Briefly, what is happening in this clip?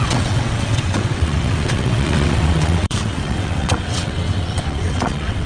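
Heavy cleaver chopping into a green coconut's husk.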